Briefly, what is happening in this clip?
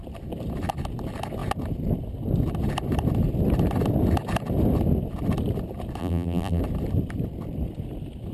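Mountain bike riding down a rocky dirt singletrack, heard from a camera on the rider: a constant low rumble of tyres on dirt and rock, with dense rattling and knocking from the bike and camera mount over the bumps.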